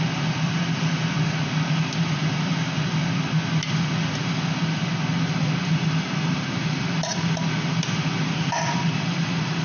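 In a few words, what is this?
machine hum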